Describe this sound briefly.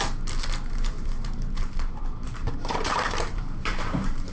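A hockey-card blaster box and its card-pack wrappers being torn open and crinkled by hand, with cards handled in between. Irregular crackles run throughout.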